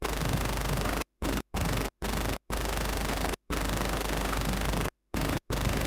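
Hiss and scratchy noise from a worn analogue camcorder tape, with a steady low hum underneath. It cuts out to dead silence about eight times in a few seconds, the dropouts of a damaged old recording.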